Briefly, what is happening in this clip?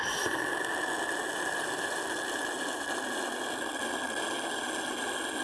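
Steady mechanical whirring from a small motor.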